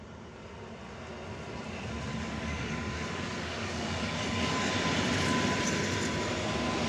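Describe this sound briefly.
Modernised EN57AL electric multiple unit passing at speed. The rumble of wheels on rail swells as it approaches and peaks as the cars go by, with a steady high whine through the first part.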